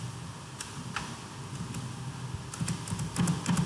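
Computer keyboard keystrokes: a couple of single taps about a second in, then a quick run of taps near the end.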